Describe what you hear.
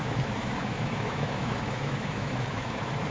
Soundscapes > Nature
Concrete boxes waterfall
Water flows through rectangular concrete boxes. Park, river bank. 2025-09-20 16.37.56 Stereo. Recorded on a mobile phone.
nature, water